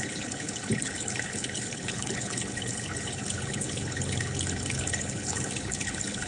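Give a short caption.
Aquarium water trickling and bubbling steadily, with many small splashing crackles and a faint steady hum beneath.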